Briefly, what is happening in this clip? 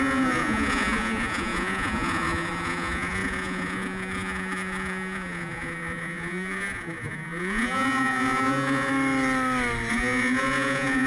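Arctic Cat snowmobile engine running while riding.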